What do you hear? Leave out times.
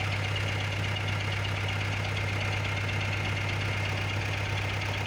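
A borehole drilling rig's engine running steadily.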